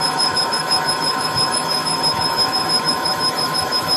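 Metal lathe turning a cylindrical compressor gas-jacket part: steady machine running noise with a constant high-pitched whine over it.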